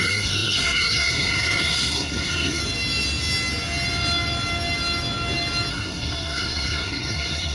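Electric motor and propeller of a foam RC plane whining at a steady high pitch that drifts slightly and shifts near the end, over a low steady rumble.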